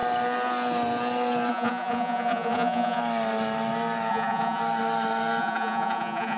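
15 hp outboard motors of racing longboats running hard: a steady, loud, high-pitched engine drone whose pitch wavers, dipping slightly about three seconds in.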